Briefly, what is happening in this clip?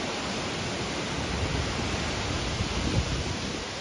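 Steady rush of a mountain stream tumbling over boulders in rapids.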